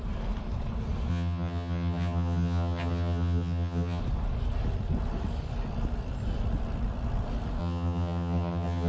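Wind buffeting the microphone of a bicycle-mounted camera while riding, a steady low rumble.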